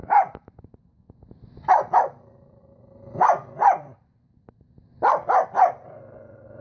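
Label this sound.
dog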